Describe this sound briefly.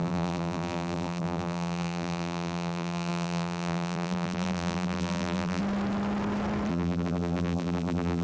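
Open-cockpit sports racing car's engine at racing speed, heard from the cockpit.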